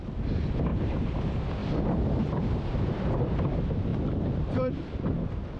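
Wind buffeting the microphone over rushing, splashing sea water as a surf boat is rowed out through breaking waves. One short shout near the end.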